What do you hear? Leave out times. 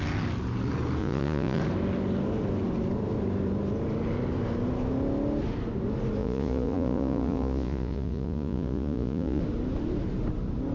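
Dune buggy (sand rail) engine running under way, its pitch rising and falling again and again as the revs change over the dunes, over a steady rush of noise.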